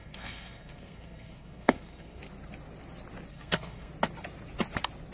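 Footsteps: a few sharp taps of shoes on a concrete road, quiet and irregular, coming closer together in the last two seconds.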